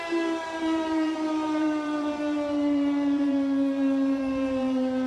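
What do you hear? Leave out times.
Federal Signal 3T22A dual-tone outdoor warning siren on an alert (steady) blast.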